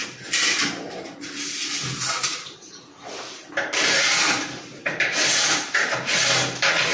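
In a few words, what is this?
pencil scratching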